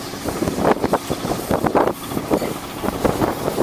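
Wind buffeting the microphone on the open deck of a tuna longline fishing vessel at sea, in irregular gusting rushes.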